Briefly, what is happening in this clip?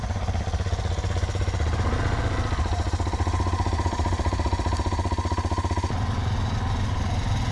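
Kawasaki KLX230SM's single-cylinder four-stroke engine, fitted with a Delta Barrel4-S exhaust, running steadily while riding along a gravel track.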